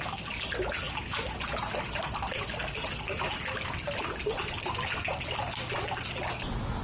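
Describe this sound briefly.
Fountain water splashing and trickling into a tiled basin.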